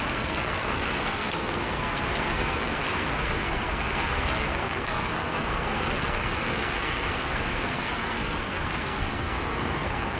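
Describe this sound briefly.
Steady rain falling, an even hiss with scattered sharper drop hits.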